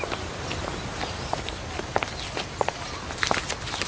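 Footsteps walking on an outdoor path, a run of short, irregular steps over a steady background of outdoor ambience.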